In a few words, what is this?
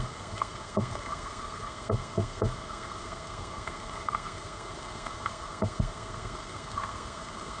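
kayak paddle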